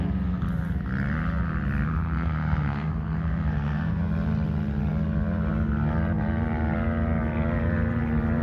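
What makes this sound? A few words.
engine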